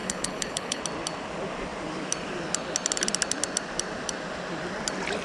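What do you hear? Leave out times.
A spinning reel's drag clicking as a hooked carp pulls line off it. It starts as separate clicks.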